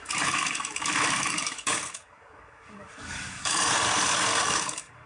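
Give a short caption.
Domestic sewing machine stitching in short runs.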